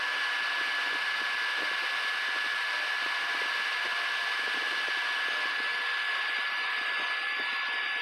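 Small benchtop CNC milling machine cutting an aluminium workpiece with a small end mill: the spindle and cut make a steady high whine over a constant hiss.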